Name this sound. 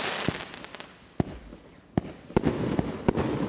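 fireworks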